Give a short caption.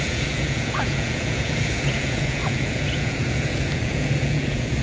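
Steady low outdoor rumble.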